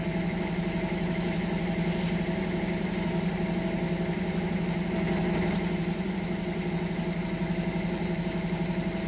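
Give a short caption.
Air compressor feeding an airbrush, running with a steady hum.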